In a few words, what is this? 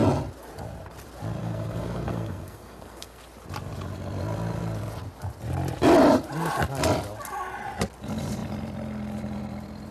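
tiger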